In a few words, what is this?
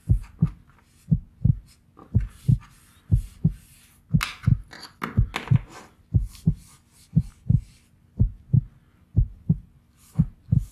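hand file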